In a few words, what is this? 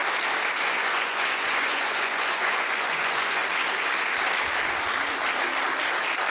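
applause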